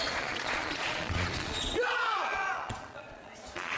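Table tennis rally in a reverberant sports hall: a celluloid-type ball clicking off bats and table. About two seconds in, a player gives a short, loud shout whose pitch rises and falls, the kind of cry that marks a won point. A single sharp click follows about a second later.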